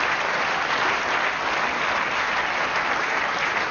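Theatre audience applauding steadily, a dense patter of many hands clapping.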